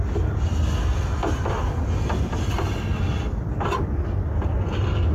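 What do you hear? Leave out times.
Rubbing and scraping with scattered light clicks and a couple of sharper knocks as the window glass and loose parts are worked inside a stripped Mercedes G-Wagon door, over a steady low hum.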